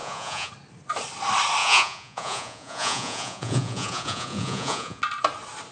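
Steel plastering trowel scraping across dried plasterboard jointing compound in a series of short strokes, knocking the ridges and lumps off the base coat over the joint tape to prepare it for the top coat.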